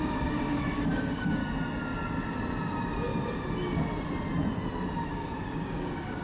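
Train slowing down: several high whining tones fall slowly in pitch over a steady rumble of wheels on the rails.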